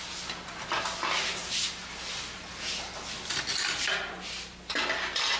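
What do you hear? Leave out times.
Irregular light clinks and clatters of hard objects being handled, some in quick clusters, over a steady low hum.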